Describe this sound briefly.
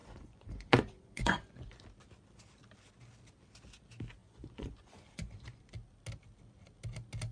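Small clicks and taps from hands handling an opened cassette Walkman's plastic and metal parts and tools.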